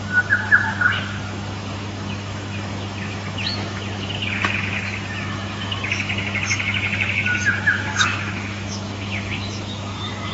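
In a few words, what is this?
bird nestlings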